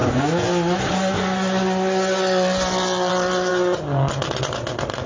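Drag-race car engine at full throttle on launch: the revs climb steeply over about a second and a half, hold at one high pitch for about three seconds, then fall away. A string of rapid crackles follows near the end.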